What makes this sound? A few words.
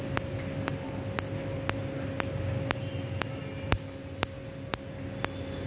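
laser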